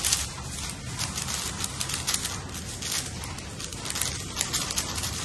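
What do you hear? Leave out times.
A 6x6 speed cube being turned fast by hand: a dense, unbroken stream of plastic clicks and clacks as its layers are turned.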